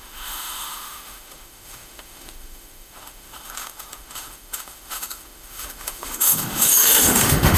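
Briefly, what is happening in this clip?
Hands untying a small string-tied cloth pouch on a wooden table, with soft rustling and light metallic clinks.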